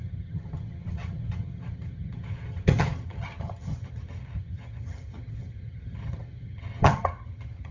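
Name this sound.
thumps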